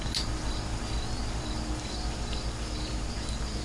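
A pause in a spoken monologue: faint steady background hum and hiss from the recording, with a short sharp click about a third of a second in and another just before the end.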